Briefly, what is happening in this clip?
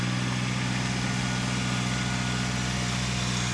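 Kubota BX1850 compact tractor's small three-cylinder diesel engine running steadily at a constant speed.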